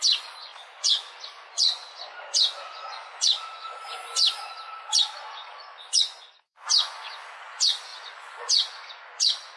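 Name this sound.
sparrow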